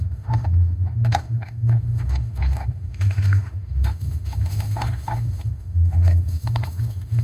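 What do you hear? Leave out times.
A soapy wet rag scrubbing a Honda Dream 110's plastic air filter housing, irregular wet rubbing and scraping strokes, over a steady low rumble.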